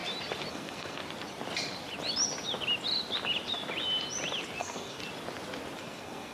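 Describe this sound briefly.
Small birds chirping and twittering over a steady background hiss.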